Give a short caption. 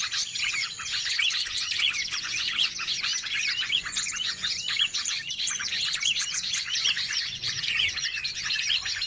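A dense, unbroken chorus of many small songbirds chirping and calling over one another, high-pitched. It is a layered bird-lure recording (suara pikat) that combines the calls of small birds, played to draw wild birds in.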